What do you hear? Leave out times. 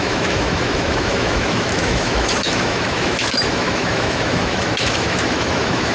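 Creek water running steadily.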